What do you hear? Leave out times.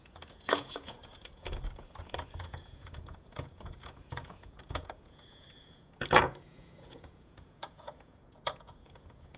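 Irregular small clicks, taps and light scrapes of hands handling the sheet-metal case of a car video entertainment unit and its small screws during reassembly.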